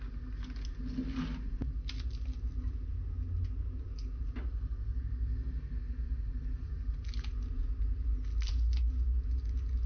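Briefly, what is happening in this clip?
Hands dropping curry leaves, sliced onions and spices onto fried chicken pieces in a clay pot and mixing them in.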